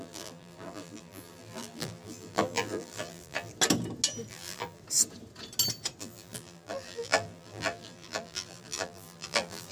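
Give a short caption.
Hand ratchet wrench clicking in short, irregular runs as bolts are loosened under the van, mixed with sharp metal clinks.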